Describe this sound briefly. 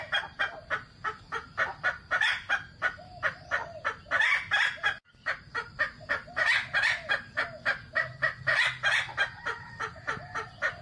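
Female Javan junglefowl calling: a rapid run of short clucks.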